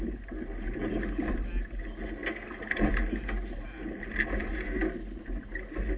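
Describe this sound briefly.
Choppy river water splashing and slapping irregularly against a small boat's hull close to the microphone, over a steady low wind rumble.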